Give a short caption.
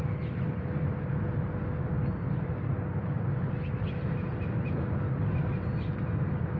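Steady outdoor background ambience: a constant low rumble with a faint steady hum, and scattered short, faint high chirps.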